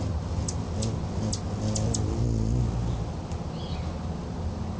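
Hummingbirds giving a run of sharp, high chip notes, about five in two seconds, then a brief low whirring hum of wings, the loudest sound, as the adult female flies in to the nest; a few faint high squeaks follow.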